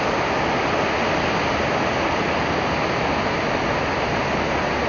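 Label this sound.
dam spillway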